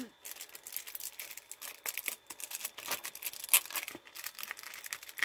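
Plastic packaging crinkling and rustling as it is handled, a dense run of irregular small crackles and clicks.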